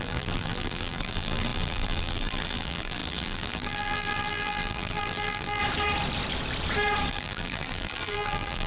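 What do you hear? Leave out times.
Chicken chap pieces sizzling in hot oil in a large shallow frying pan, a steady hissing sizzle with metal tongs and spatulas clicking against the pan.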